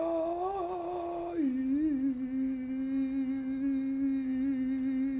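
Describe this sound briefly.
A voice humming long held notes.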